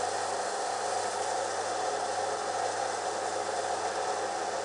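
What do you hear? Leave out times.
DeWalt D28730 14-inch abrasive chop saw, its 2300 W motor running under heavy load as the cut-off wheel grinds through thick steel.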